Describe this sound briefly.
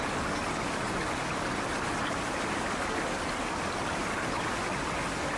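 Steady rush of fast-flowing tidal river water.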